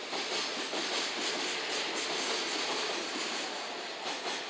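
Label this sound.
freight train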